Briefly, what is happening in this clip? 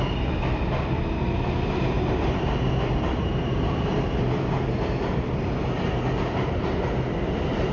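R160 subway train pulling out of the station: a rising, stepped whine from its propulsion as it starts to accelerate.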